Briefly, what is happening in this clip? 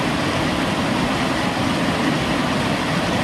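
Fast-flowing river water rushing over rocks, a steady, even noise.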